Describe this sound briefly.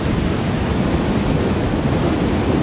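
Tiered waterfall: water rushing and splashing over rock, a loud, steady rush of noise.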